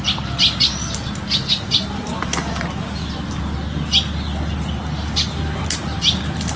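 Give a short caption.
Kitchen scissors snipping through the shells, legs and feelers of giant river prawns.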